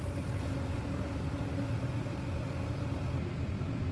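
A steady low droning hum of a running motor, with a faint held tone over it.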